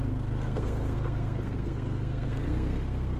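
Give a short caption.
Honda ATV engine running, revving up and down in pitch.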